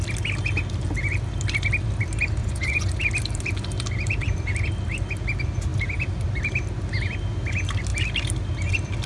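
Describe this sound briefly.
Two-week-old magpie ducklings peeping steadily.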